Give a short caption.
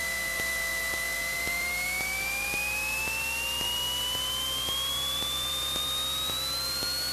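Cessna 172N's four-cylinder Lycoming engine and propeller: a steady whine over a constant hiss.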